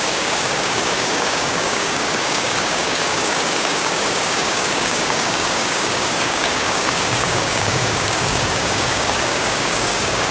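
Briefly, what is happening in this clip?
Steady rain falling on wet concrete paving, an even hiss.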